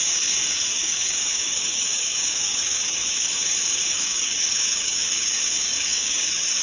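Cicada chorus: a steady, high-pitched buzzing drone, the sound of summer heat.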